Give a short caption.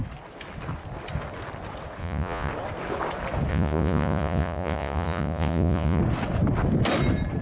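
Gunfire from a competitor on a 3-gun stage.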